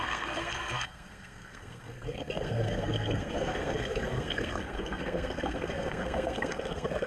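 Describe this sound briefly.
Scuba diver breathing through a regulator, heard underwater: a rushing, gurgling noise of exhaled bubbles.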